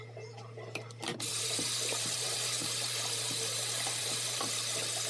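Water running steadily from a tap, starting with a click about half a second in.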